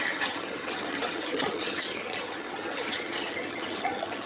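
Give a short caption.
A stainless steel spoon clinking against a steel plate and bowl as curry is served onto rice. A few scattered clinks.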